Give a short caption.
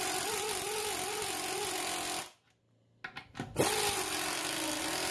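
Harbor Freight EarthQuake 3/8-inch impacting reactionless air ratchet running under load on a fastener in a wooden block, its built-in impact mechanism working the fastener.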